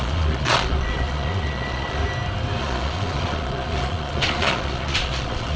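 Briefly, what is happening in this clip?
Steady low rumble of a passenger train heard from inside the carriage, with several sharp knocks and rattles.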